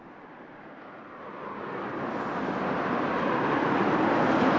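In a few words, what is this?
traffic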